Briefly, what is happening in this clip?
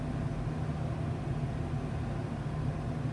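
Steady low hum with a faint even hiss: background room noise, with no distinct event.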